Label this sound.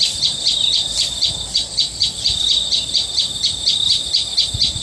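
chirping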